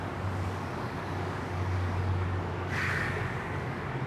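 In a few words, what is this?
ambient noise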